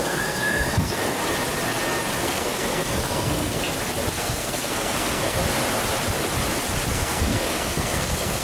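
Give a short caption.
Hurricane-band wind and rain: a steady, loud rush of wind-driven rain and gusts tossing palm fronds.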